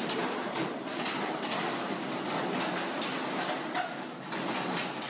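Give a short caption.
Top-loading washing machine in an off-balance spin, banging and rattling rapidly and without a break as the drum's lopsided load shakes the whole cabinet.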